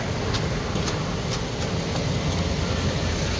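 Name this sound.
street traffic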